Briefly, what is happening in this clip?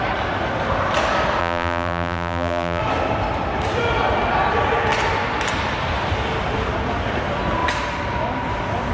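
Ice hockey play: skates scraping and carving the ice, with repeated sharp clacks and thuds of sticks and puck striking each other and the boards, and players' shouts over them.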